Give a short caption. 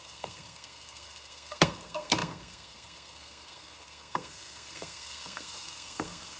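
A spoon knocks and scrapes against a steel pot at irregular moments as chunks of marinated mutton are spooned into a stainless steel sauté pan of masala.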